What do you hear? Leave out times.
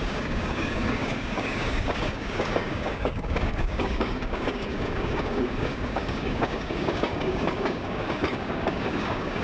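A steam locomotive's chime whistle sounds several notes together in two long blasts for a grade crossing.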